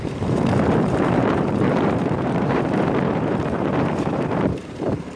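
Wind buffeting the phone's microphone while it is carried along the road on a moving vehicle: a loud, rough rumble that eases briefly near the end.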